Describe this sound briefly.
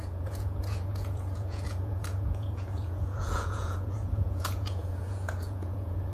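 A wooden stick scraping and chipping at hard-frozen yogurt in a small plastic cup, with scattered short clicks and crunches of eating, over a steady low hum.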